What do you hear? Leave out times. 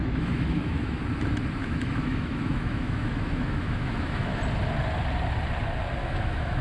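Busy street traffic: jeepneys, vans and motorcycles running close by in slow traffic, making a steady low rumble.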